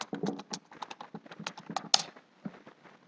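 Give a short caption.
Typing on a computer keyboard: quick runs of keystroke clicks.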